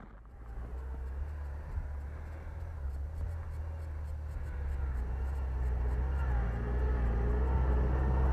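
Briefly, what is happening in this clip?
Off-road SUV engine running under load on a snowy track, with a steady low rumble.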